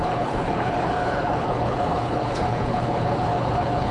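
Steady mechanical hum: a constant low drone with a steady mid-pitched tone over even background noise.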